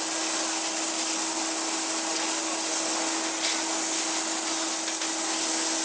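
A steady rushing hiss with a constant hum under it, machine-like and unchanging.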